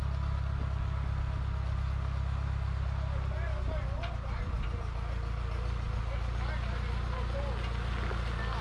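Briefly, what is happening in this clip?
An old forklift's engine running under load while it lifts and carries a truck. The engine revs up and down.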